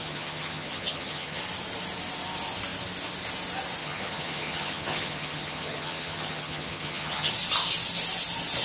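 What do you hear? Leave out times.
Egg and chopped vegetables sizzling in a hot iron wok, stirred and tossed with a metal ladle. The sizzle swells louder in stretches.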